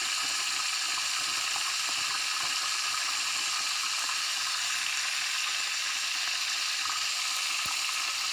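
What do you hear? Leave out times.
Whole fish shallow-frying in hot oil in a nonstick pan: a steady sizzling.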